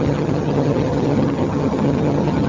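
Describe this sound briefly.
Baby diaper production machine running: a steady mechanical hum with a dense, fast clatter of its moving parts, unbroken throughout.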